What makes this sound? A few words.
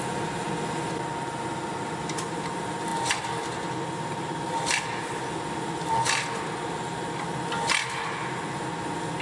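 forging press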